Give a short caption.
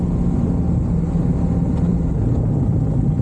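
A motor vehicle's engine running at a steady pace: a low, even drone that does not rise or fall.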